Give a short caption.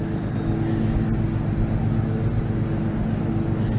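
A steady low engine-like hum from a running motor or vehicle.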